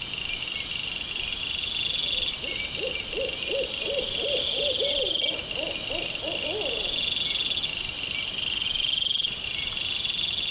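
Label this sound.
insects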